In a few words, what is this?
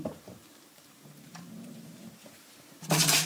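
kitten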